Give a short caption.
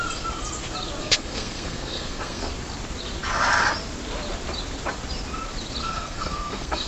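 Birds calling in the background: many short, repeated calls scattered throughout, over a low steady background hiss.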